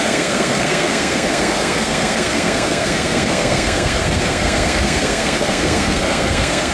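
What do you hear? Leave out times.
Steady rushing of a rocky forest stream flowing over small rapids.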